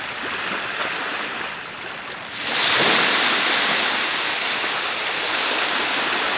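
A steady rushing noise that grows louder about two and a half seconds in, over a thin, steady, high-pitched insect trill.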